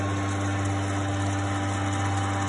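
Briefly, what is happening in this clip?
Huron LU8 CNC bedmill's spindle and drives running while its cutter mills along a metal bar: a steady machine hum with several held tones.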